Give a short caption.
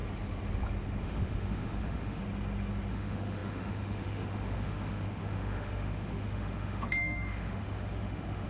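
Small boat outboard motor running steadily, a low even hum.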